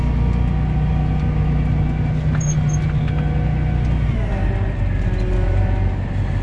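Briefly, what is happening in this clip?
John Deere tractor engine running steadily, heard from inside the cab.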